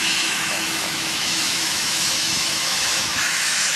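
A twin-engine jet airliner's engines running on the runway, a steady loud rushing jet noise.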